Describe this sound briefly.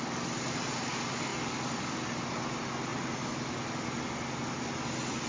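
Hydraulic pump unit of a 100-ton electro-hydraulic servo CNC press brake running with a steady hum and hiss while a sheet is bent.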